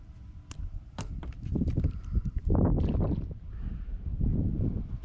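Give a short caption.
Wind buffeting the microphone as a low, uneven rumble.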